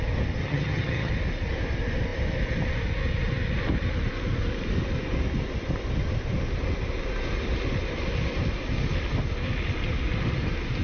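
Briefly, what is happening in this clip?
Wind buffeting and rumble on a bicycle-mounted action camera's microphone while riding.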